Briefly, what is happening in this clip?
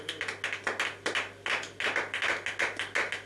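Congregation clapping.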